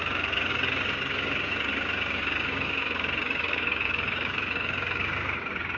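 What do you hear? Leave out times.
New Holland 3630 tractor's three-cylinder diesel engine running under loader work, its loudness rising and falling with the load.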